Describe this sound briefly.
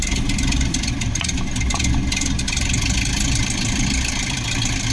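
Cessna 172S's Lycoming four-cylinder engine idling during the landing rollout, faint and muffled, over a steady low rumble and wind hiss, with scattered light clicks.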